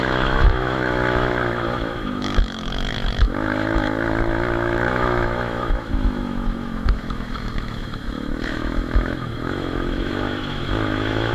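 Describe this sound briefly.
A racing pitbike's single-cylinder engine, heard from on board, revving up and dropping back again and again through gear changes and corners.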